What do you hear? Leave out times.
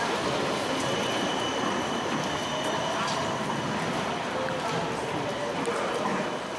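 Busy street at night: the voices of passing pedestrians over a steady background of traffic, with trams running along the rails.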